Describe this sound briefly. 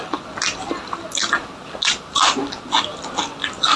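Close-up sounds of a person chewing and biting into cooked chicken feet.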